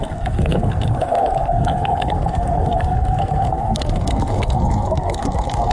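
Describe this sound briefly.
Muffled underwater sound of a camera carried by a swimmer.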